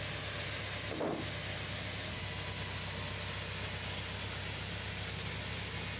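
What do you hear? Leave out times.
Band sawmill running and sawing a large albasia log: a steady machine drone.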